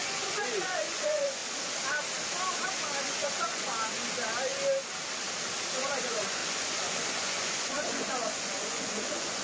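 Small waterfall pouring onto rocks, a steady, even rush of water, with men's voices talking over it.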